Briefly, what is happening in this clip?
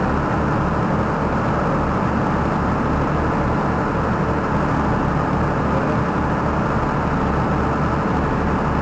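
Engine of the Alizé passenger shuttle boat idling while moored: a loud, steady low rumble that does not change.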